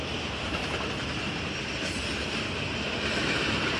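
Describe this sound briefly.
Freight train locomotive horn sounding several blasts.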